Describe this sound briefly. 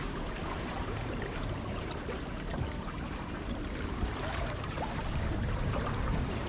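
Water swishing and trickling steadily along the hulls of a sailing catamaran moving slowly under sail in very light wind, with a low rumble underneath.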